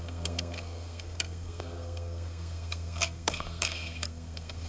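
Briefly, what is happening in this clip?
Scattered small metallic clicks and taps as nuts and washers are threaded by hand onto the bolts of a raft's motor mount bracket, over a steady low hum.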